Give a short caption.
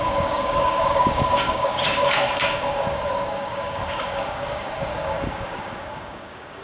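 New Flyer electric trolleybus passing by.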